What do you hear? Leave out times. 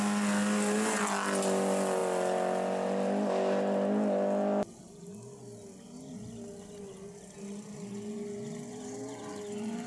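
Rally car engines at high revs on a gravel stage, one car after another with abrupt cuts between them.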